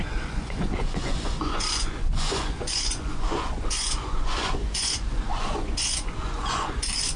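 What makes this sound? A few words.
ratchet wrench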